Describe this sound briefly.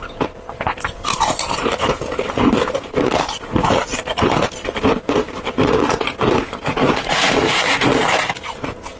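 Close-miked crunching of flavoured crushed ice being bitten and chewed, a dense run of rapid crunches, with a metal spoon scraping and scooping the ice in the plastic tub at times.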